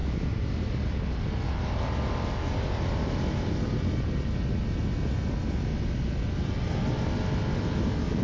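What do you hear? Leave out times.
Ducati Diavel's V-twin engine running at about 100 km/h, mixed with heavy wind rush from riding. The engine note rises and falls a little a few times.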